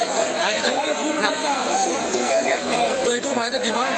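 Several people talking at once close by: overlapping chatter of a crowd of voices.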